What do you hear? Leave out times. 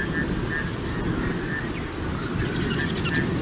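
Night-time wild animal calls.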